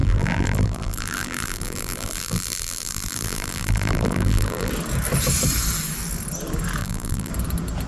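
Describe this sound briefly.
Hobie kayak's pedal drive being pedalled under way, with mechanical clicking and water moving along the hull.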